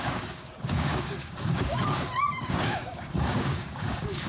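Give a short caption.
Children calling out and playing on a trampoline, with a dense run of thumps from their bouncing.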